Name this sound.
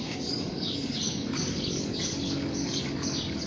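bird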